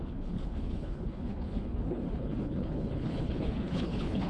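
Low, steady rumble of a Subaru SUV driving slowly over a rough grass-and-dirt track, heard from inside the cabin. A few light knocks come in toward the end.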